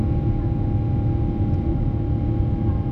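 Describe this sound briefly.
GE90-115B turbofan of a Boeing 777-300ER heard from inside the cabin in flight: a loud, steady drone with several steady whining tones held over it.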